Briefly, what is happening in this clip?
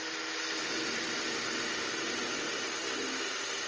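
Benchtop 9x20 CNC metal lathe running a turning cycle on a spacer.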